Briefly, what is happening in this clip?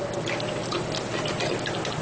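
Hands rubbing a wet spice marinade over the skin of a raw whole chicken: faint, irregular small clicks and squishes.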